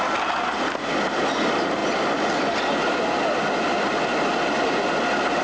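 R4 PC table tennis robot running: a steady mechanical rush from its motors and feed, with ping-pong balls clicking and rattling through it.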